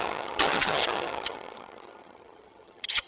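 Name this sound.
shotgun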